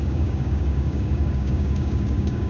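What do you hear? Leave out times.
Mercedes-Benz bus running, heard from inside the passenger cabin: a steady low rumble that does not let up.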